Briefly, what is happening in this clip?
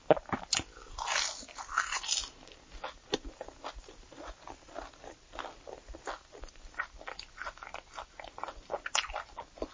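Close-up eating sounds of a fried sweet rice twisted doughnut: crunchy bites into the fried crust and steady chewing, with many small crackles throughout.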